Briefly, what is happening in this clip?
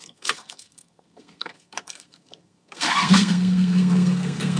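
Clicks and knocks of climbing into the cab and handling the ignition keys.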